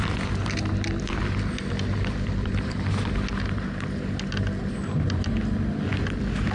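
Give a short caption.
Scattered clicks and scrapes of a knife being worked against a spinning fishing reel in the hand, over a steady low hum.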